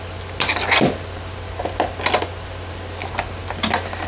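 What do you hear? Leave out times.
A small spiral-bound paper notebook being handled and leafed through: its pages rustle and flip in short, irregular bursts, with a few sharp clicks and quiet gaps between.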